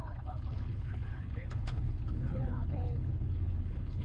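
Charter fishing boat's engine running with a steady low drone, under scattered voices of anglers on deck; a couple of sharp clicks about two seconds in.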